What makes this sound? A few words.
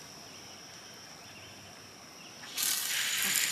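garden hose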